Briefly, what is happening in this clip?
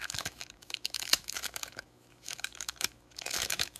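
Foil wrapper of a Pokémon TCG booster pack being torn open and crinkled by hand.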